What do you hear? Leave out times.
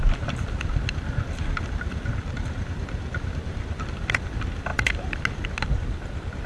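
A metal licence plate and a motorcycle tank bag being handled.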